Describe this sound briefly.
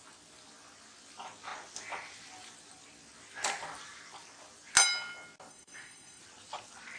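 Onion bhajis deep-frying in hot oil in a kadhai over medium heat: a low steady sizzle with scattered pops and crackles.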